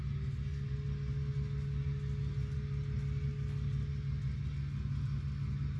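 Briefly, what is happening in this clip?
Sound-equipped model diesel locomotive's recorded engine sound, played through its speaker with a subwoofer adding the low end: a steady diesel rumble at running speed.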